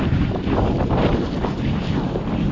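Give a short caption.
Wind buffeting the camera's microphone.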